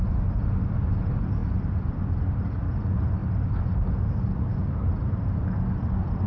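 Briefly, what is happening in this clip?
Steady low rumble of a Honda City's engine and tyres heard from inside the cabin as the car drives off from a toll booth onto the expressway, with a faint, high, evenly pulsing whine above it.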